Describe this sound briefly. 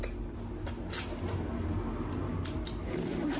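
Eating noises.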